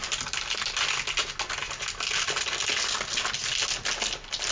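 Plastic cookie wrapper crinkling and crackling as it is handled and worked at to get it open.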